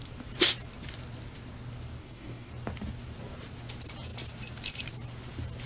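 Short bursts of small metallic jingling as a Shiba Inu puppy plays: one about half a second in, and a cluster of jingles between about three and a half and four and a half seconds in, over a faint low hum.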